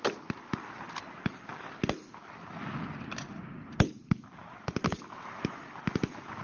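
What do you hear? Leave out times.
M240B belt-fed 7.62 mm machine gun firing bursts of automatic fire.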